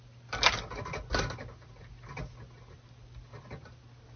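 Chrome-plated metal tubes and fittings of a rolling garment rack being handled and fitted together: a few light knocks and clacks, the loudest in the first second and a half, with smaller ones later. A steady low hum runs underneath.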